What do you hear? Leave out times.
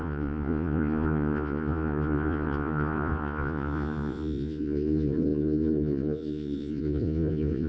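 Heard from underwater: a steady low rumble and gurgling of air bubbles streaming out of sea-walker diving helmets.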